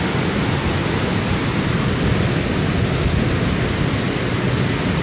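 Steady rushing of flowing water, an even noise that holds without change.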